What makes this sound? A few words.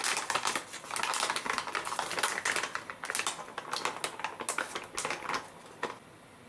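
plastic bag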